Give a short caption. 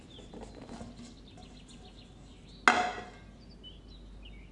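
Sharp clinks and knocks of kitchen utensils against dishes: three separate strikes.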